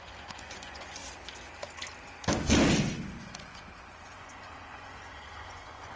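A single heavy thump about two seconds in, fading out over most of a second, over a steady low hum.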